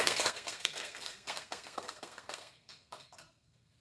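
A small group of children clapping, loud at first and dying away over about three seconds.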